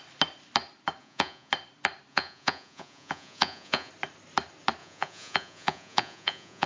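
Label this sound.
kitchen knocking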